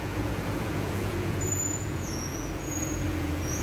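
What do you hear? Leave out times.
LG commercial direct-drive front-load washer running mid-wash, a steady motor hum as the drum tumbles a sudsy load.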